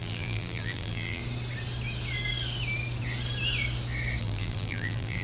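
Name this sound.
birds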